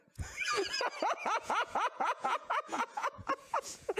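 Several people break into loud laughter about half a second in, a quick run of rising-and-falling laughs from overlapping voices.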